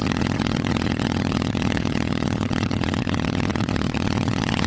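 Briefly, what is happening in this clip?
Harley-Davidson Forty-Eight's air-cooled 1200 cc V-twin running through a Vance & Hines aftermarket exhaust, holding a steady engine speed.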